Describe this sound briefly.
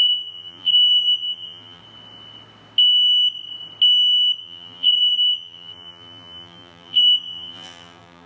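Kidde i12060 hardwired smoke alarm sounding its test alarm while its test button is held: loud, high-pitched beeps in sets of three with a pause between sets, the temporal-three evacuation pattern.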